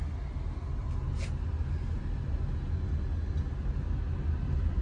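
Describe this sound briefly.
Low, steady rumble of a car driving along a street, heard from inside the car.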